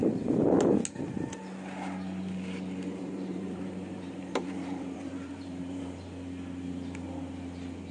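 A steady low machine hum holding a few fixed tones, after a short rushing burst about a second long at the start; a faint single click near the middle.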